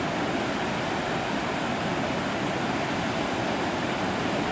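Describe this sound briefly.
Steady, unbroken rush of surf and moving water, with no single wave crashes standing out. It briefly drops out a few times where the recording is cut.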